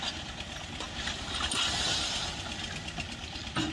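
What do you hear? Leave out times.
An engine running steadily.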